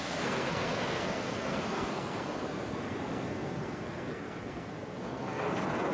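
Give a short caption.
Ocean surf breaking on a sandy beach.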